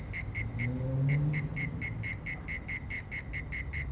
neoscenes: critters under the bridge